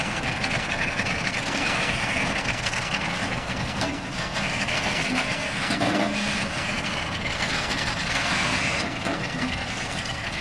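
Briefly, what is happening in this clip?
Loaded freight train of tank wagons rolling past, its wheels knocking irregularly over rail joints, with the LDE 060-DA diesel locomotive pulling away ahead.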